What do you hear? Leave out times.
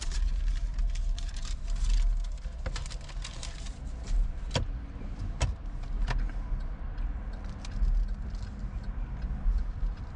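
Low, steady rumble of an electric car on the move, tyre and road noise heard inside the cabin, with scattered small clicks and rustles.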